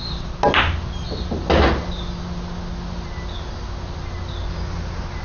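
A pool shot: a sharp clack of billiard balls colliding about half a second in, then about a second later a heavier knock as a ball drops into a pocket, followed by a low rumble for a second or so. This is the frozen 'dead' five ball being pocketed.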